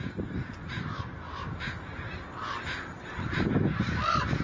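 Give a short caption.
Crows cawing.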